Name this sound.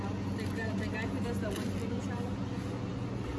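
hum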